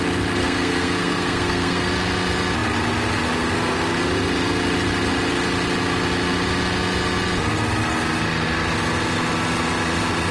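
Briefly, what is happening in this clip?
John Deere tractor's diesel engine running while the tractor drives along, heard close up from the driver's seat. The engine note shifts pitch several times.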